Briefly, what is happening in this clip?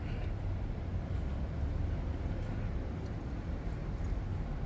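Outdoor city traffic ambience: a steady low rumble of road traffic.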